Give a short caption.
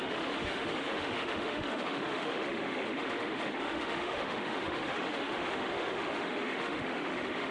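Motorboat underway: a steady engine drone under the rush of water along the hull, with wind buffeting the microphone.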